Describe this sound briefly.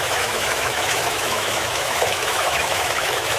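Steady sound of a flowing stream, an even rushing and trickling of water that does not change, used as the audible masking bed of a subliminal audio program.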